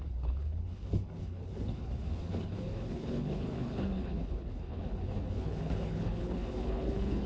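1968 Chevrolet Camaro engine running through its deep-tone dual exhaust while driving, heard from inside the open cabin: a deep rumble whose pitch rises twice as the car accelerates through the gears of its 4-speed.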